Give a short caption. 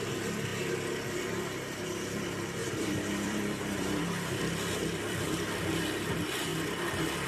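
Weibang petrol lawn scarifier running steadily as it is pushed across the lawn. Its single-cylinder engine hums evenly under load while the blades slice and rake out the thatch.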